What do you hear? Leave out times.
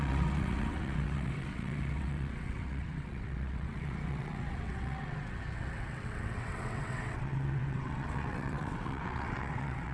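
A steady low drone of an engine running.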